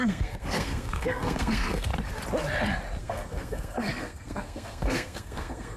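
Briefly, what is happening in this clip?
Grunting and indistinct voices in short bursts during a close-up struggle to hold down a live buck deer.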